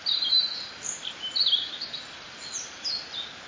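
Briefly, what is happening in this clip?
Birds chirping: scattered spells of short, high calls over a steady background hiss.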